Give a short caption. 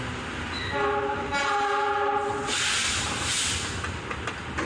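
A train pulling into a station, heard from inside a coach.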